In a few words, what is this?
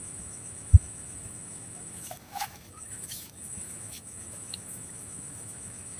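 insects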